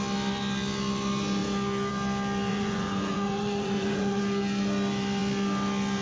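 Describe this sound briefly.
Woodmaster 725 planer with a helical cutterhead planing a rough hardwood board.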